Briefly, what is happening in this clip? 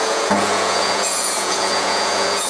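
DeWalt DW745 table saw running steadily.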